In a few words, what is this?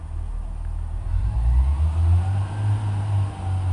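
diesel train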